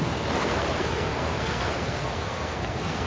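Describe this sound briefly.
Small waves of the bay washing onto the shore.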